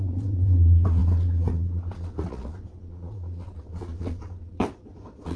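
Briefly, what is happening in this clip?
A cardboard gift box being handled and opened by hand: scattered taps, scrapes and rustles of cardboard and packing.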